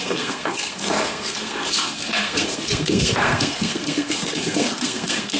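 A chocolate Labrador and a Treeing Walker Coonhound playing tug-of-war with a toy: dog noises and scuffling, with many quick irregular clicks and a loud bump about three seconds in.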